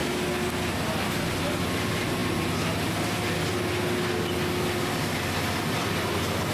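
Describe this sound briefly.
Steady engine-room machinery noise aboard a steam-powered sternwheeler: the running steam plant gives a constant low hum under a broad hiss.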